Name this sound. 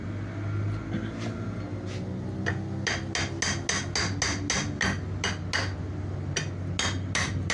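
hammer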